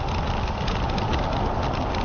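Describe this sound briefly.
Wind rumble and rolling road noise from a camera riding along, with a fast rattle while crossing cobblestones.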